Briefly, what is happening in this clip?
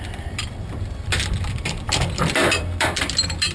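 Steel tie-down chains and chain binders clinking and clanking as they are handled and released on a lowboy trailer deck: irregular metal clinks and knocks.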